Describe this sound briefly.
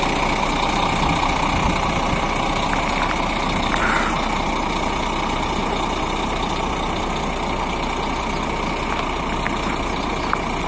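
Scania G 400 truck's six-cylinder diesel engine idling steadily, growing gradually quieter.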